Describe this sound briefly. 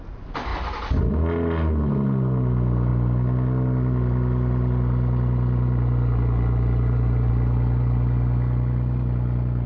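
Straight-piped 2022 BMW 840i's 3.0-litre turbocharged inline-six cold-starting.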